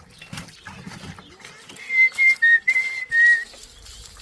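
A person whistling a short run of about five clear notes, stepping between two close pitches, a couple of seconds in.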